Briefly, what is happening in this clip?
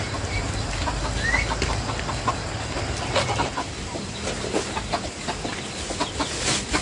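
Chickens clucking in a string of short repeated notes.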